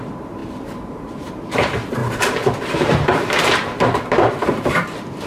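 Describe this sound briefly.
Papers and a flat item handled and slid into a cardboard box.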